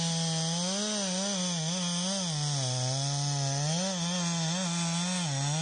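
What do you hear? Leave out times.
Two-stroke chainsaw running at full throttle through a felled tree trunk. The engine note dips and recovers again and again as the chain bogs in the wood.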